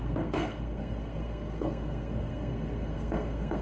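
A metal flour sieve being tapped and shaken over a bowl: about six short knocks at uneven intervals, three close together near the start, one near the middle and two near the end.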